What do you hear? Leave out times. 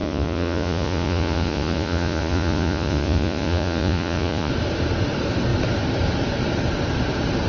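Heating and cooling system running just after start-up: a loud, steady rush of fan-driven air with no change in pitch.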